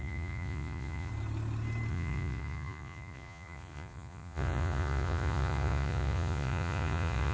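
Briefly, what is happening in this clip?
Heavy diesel engine of a bulldozer running steadily.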